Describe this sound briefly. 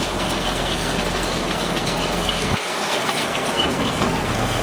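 New Holland BR7090 round baler running under tractor power, making a steady mechanical clatter with rattling and ticking.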